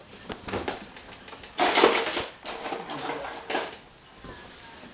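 Clattering of small hard objects being rummaged through and handled, with a series of clicks and one loud rattling burst about one and a half seconds in, while a lighter is fetched.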